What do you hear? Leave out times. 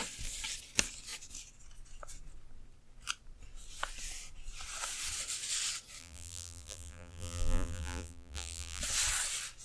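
A sheet of graph paper being folded and creased by hand on a cutting mat: bursts of papery rustling and sliding as each fold is laid over and pressed flat, with short crisp clicks between them.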